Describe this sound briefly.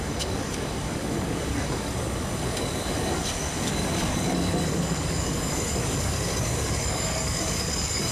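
A passenger train moving slowly, its wheels squealing in several high, steady tones for much of the time over a low rumble.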